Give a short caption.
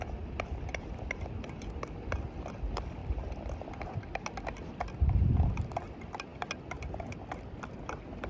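Wood fire crackling in a small wood-burning camp stove: irregular sharp pops and snaps throughout.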